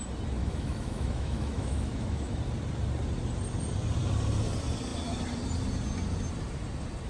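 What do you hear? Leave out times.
Road traffic in a slow jam: a steady low rumble of idling and creeping car engines on a wet road.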